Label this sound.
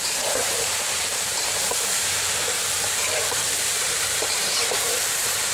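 frying food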